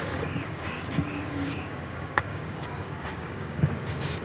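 Kitchen knife peeling a raw potato by hand: faint scraping with a few light clicks.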